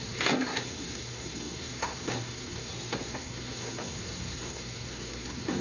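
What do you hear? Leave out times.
Floured chicken cutlets pan-frying in oil and butter with tomato, sizzling steadily.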